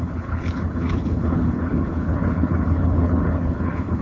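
Low steady background rumble inside a car cabin, with two faint ticks within the first second or so.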